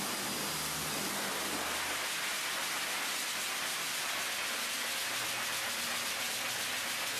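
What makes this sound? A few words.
pet dryer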